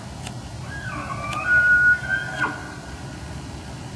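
Distant bull elk bugling: one high whistled call that glides up, holds a high note for about half a second and then breaks off.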